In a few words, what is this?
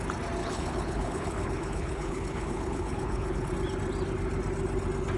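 car engine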